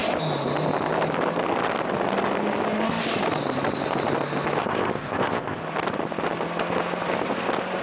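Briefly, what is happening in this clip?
Inside the cabin of a turbocharged VW Gol 1.0 8V four-cylinder, accelerating hard through the gears: the engine note climbs and drops back at each upshift.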